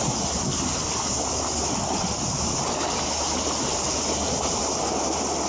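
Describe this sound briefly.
Wind blowing on the microphone and small waves lapping at the water's edge, over a steady high hiss.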